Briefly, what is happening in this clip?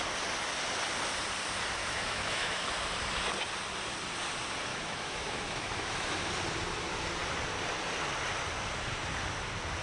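Ocean waves and surf washing steadily, with wind buffeting the microphone.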